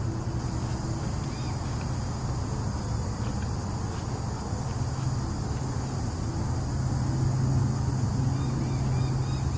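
Steady high-pitched insect chorus, with a low hum underneath that grows louder about six and a half to eight and a half seconds in.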